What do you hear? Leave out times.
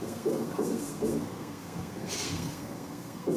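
Marker pen writing on a whiteboard: short strokes coming in bursts with brief pauses between them.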